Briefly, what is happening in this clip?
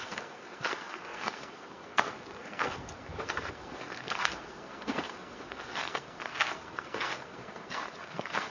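Footsteps of a hiker walking on a dirt trail strewn with pine needles and grit, at a steady walking pace.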